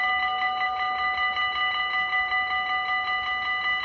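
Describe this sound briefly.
Railway level-crossing warning bell ringing in a steady pulsing rhythm.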